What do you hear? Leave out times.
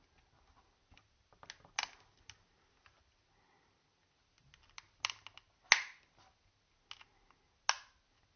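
Plastic housing of a Siemens A40 mobile phone being pried open with a plastic opening pick.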